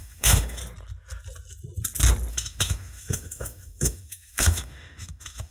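Small flat-blade screwdriver prying and scraping at the plastic bottom cover of a Klic Bluetooth smart padlock: about five sharp clicks and cracks of the tool against the plastic, with quieter scraping between them.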